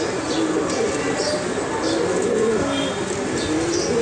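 Doves cooing over and over, with scattered short high chirps from small birds.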